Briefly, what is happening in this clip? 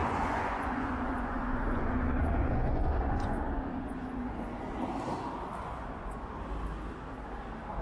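Cars driving past on a city street, their engines and tyres swelling and fading as they pass.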